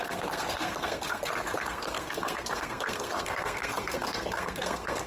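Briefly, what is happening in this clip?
Audience applauding, with one pair of hands clapping close by.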